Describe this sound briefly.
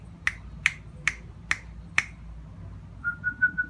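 A person calling a dog in.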